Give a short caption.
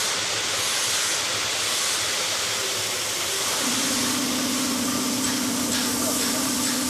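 Compressed air hissing steadily and loudly from the air line of a concrete bucket's pneumatic gate cylinder.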